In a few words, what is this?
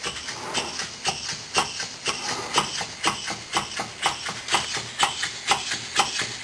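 model steam engine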